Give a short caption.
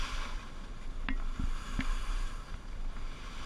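Skis carving through soft, slushy spring snow: a swishing hiss that swells with each turn, with scattered sharp clicks and knocks and a low wind rumble on the microphone.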